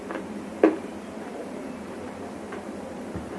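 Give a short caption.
Close-miked bites and chews of dry grey chalk-like chunks, each bite a sharp crisp crack.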